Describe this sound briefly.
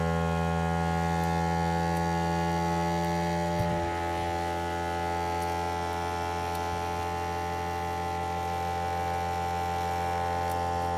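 Vaquform DT2 vacuum forming machine's vacuum pump running steadily at one pitch as it sucks the heated PETG sheet down over the mould.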